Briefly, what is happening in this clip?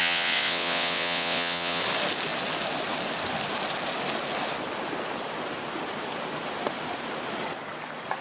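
A shallow forest stream running steadily over rocks.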